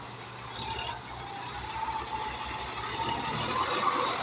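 Sonalika DI-745 III tractor's diesel engine running as it pulls a loaded trailer, getting louder over the last couple of seconds.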